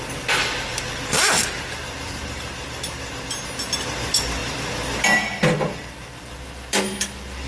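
Scattered metal clinks and knocks from tools and fittings at a tractor's PTO driveshaft and rotary tiller gearbox, several with a short ring. Under them is a low hum that grows louder near the end.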